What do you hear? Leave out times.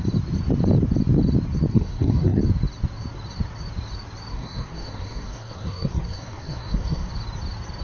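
Insects chirping in a faint, even, rapidly repeating rhythm.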